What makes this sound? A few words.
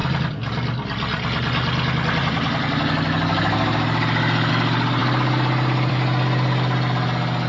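truck engine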